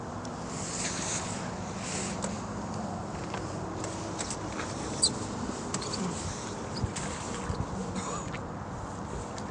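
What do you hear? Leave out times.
Steady outdoor wind rumble on the microphone, with faint voices in the distance and a couple of light clicks.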